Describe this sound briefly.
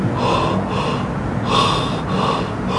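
A person gulping air in a run of short, sharp gasping breaths, about eight in quick succession.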